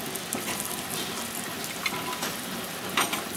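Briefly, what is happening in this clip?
Steady hiss of light rain on a wet street.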